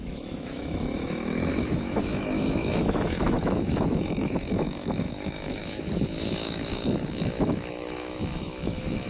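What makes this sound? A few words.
wind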